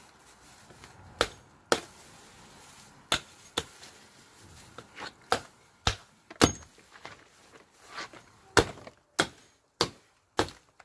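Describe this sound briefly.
Hatchet chopping branches off the trunk of a cut Nordmann fir.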